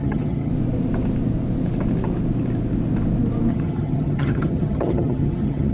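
Scattered clicks of a computer keyboard and mouse while drawing in a design program, a few light taps with two sharper clicks near the end, over a low room hum.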